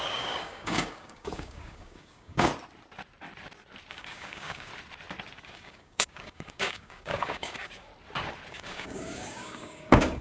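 Scattered knocks, clicks and rustling of clothes and gear being handled and packed into a backpack.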